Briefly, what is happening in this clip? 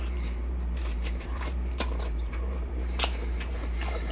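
Close-up mouth sounds of a man biting into and chewing a mouthful of pizza.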